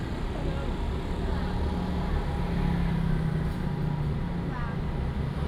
walking in the Street, Traffic sound, Marketplace
East District, Hsinchu City, Taiwan, 16 January 2017, ~09:00